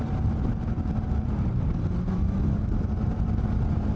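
Suzuki GSR400M motorcycle's inline-four engine running at a steady highway cruising speed, its pitch holding level throughout.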